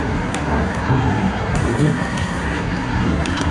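Street background at night: a steady low rumble of distant city traffic, with faint murmured voices and a few light clicks.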